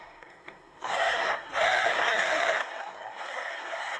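Cordless drill-driver running in three bursts over about three seconds, driving a screw through the deadlock's metal strike box into the metal door frame; its pitch wavers and dips under load. A sharp click comes right at the start.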